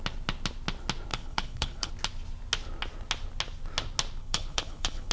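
Chalk writing on a blackboard: a quick, irregular run of sharp clicks and taps, several a second, as the chalk strikes and scrapes the slate while formulas are written.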